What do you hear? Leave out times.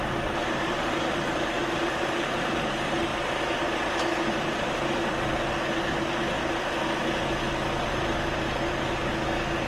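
Heavy truck's diesel engine idling steadily.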